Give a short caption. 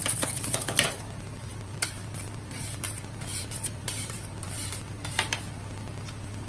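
Metal spatulas chopping and scraping on the steel cold plate of a rolled-ice-cream machine, working tortilla pieces into the freezing ice cream mixture, over a steady low hum from the machine.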